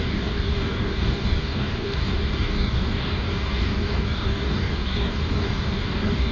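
Steady low drone inside an Airbus A330-200 flight deck as the airliner creeps slowly forward onto its gate, its engines at idle, with a faint steady tone running through it.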